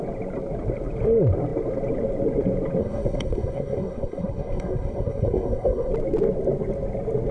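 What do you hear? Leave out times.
Underwater recording of scuba exhaust bubbles from a diver's regulator.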